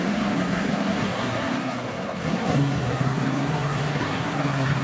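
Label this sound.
truck engine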